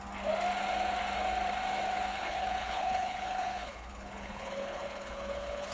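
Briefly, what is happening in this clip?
Arzum Okka Turkish coffee machine whirring steadily as it pours the brewed coffee from its pot out through the spout into the cup.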